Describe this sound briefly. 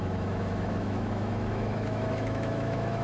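1970 Volkswagen van's rebuilt air-cooled flat-four engine pulling under acceleration, heard from inside the cabin. Its pitch rises slowly.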